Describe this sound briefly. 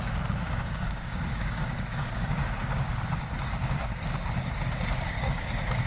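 Radial piston engines of vintage twin-engined propeller aircraft running steadily on the taxiway.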